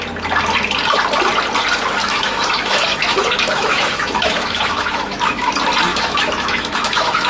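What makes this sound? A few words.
pouring slip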